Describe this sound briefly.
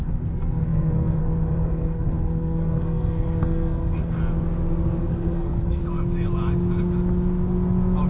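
Honda Civic Type R FN2's 2.0-litre K20 i-VTEC four-cylinder engine heard from inside the cabin at track speed, its note slowly rising as it pulls.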